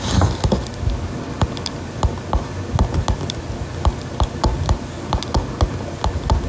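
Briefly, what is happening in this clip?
Scattered small clicks and taps.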